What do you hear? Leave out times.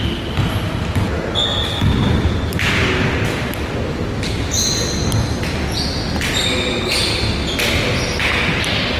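Basketball game play on a hardwood gym floor: scattered thumps of the ball bouncing and players' feet, with short high squeaks of sneakers on the boards.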